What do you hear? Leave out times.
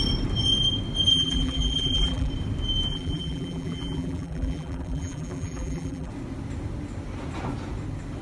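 Baltimore Air-Electric PCC streetcar running along the track, heard from the cab as a steady low rumble of motors and wheels on rail.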